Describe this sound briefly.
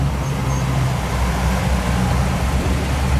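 Classic American cars' engines running with a deep, steady exhaust rumble as the cars roll slowly past one after another.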